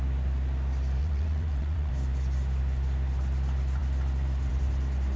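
A steady low hum, with faint scratchy strokes of a felt-tip marker on paper. Two knocks come near the end, and then the hum cuts off suddenly.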